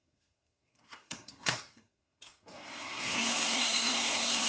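A few knocks as the stand mixer's head is lowered into the bowl. Then, about two and a half seconds in, the mixer's motor starts, speeds up and runs steadily, its wire whisk beating cold liquid cream with sugar into whipped cream.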